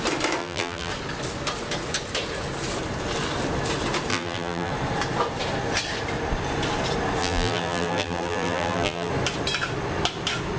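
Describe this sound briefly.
Metal spatula scraping and clanking against a wok, many sharp irregular clanks over steady kitchen noise, as an egg-wrapped pad thai is folded and turned out.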